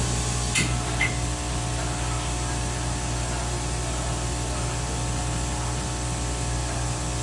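Localized cryotherapy machine running steadily, blowing cold air through its hose and handheld nozzle onto the neck: a continuous hum with a hiss of air. A single sharp click about half a second in.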